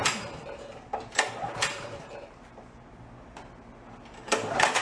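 Recoil pull-starter on a Honda GX engine being yanked several times; the engine turns over with sharp clacks but does not catch and run. The owner suspects an intermittent spark problem.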